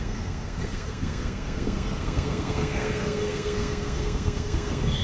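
Road traffic noise and wind buffeting the microphone on a moving bicycle, a steady low rumble. A steady hum comes in about halfway through, and a high-pitched squeal starts near the end.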